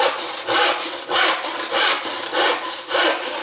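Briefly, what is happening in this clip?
Freshly sharpened crosscut handsaw cutting through maple in quick, even strokes, with a steady ringing tone under the rasp.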